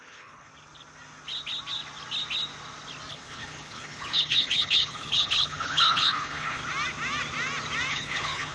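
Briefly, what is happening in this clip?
Birds chirping and calling.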